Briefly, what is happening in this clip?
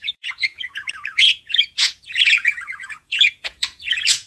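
A budgerigar warbling: a steady stream of fast, scratchy chirps and chatter broken by sharp clicks, with brief pauses.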